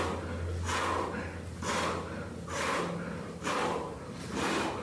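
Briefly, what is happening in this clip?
A man breathing hard during push-ups.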